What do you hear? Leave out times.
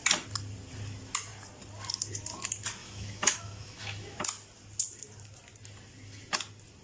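Clear slime being stirred and kneaded by hand in a glass dish, giving irregular wet clicks and squelches as it thickens from a runny liquid into a sticky mass.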